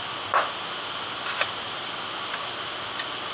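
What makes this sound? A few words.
metal parts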